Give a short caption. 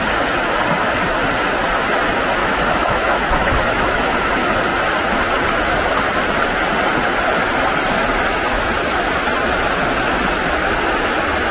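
River water rushing steadily, an even continuous flow.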